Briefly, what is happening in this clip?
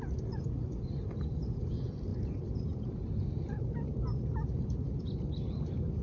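Mallard ducks giving short, soft calls on and off as they forage, over a steady low rumble.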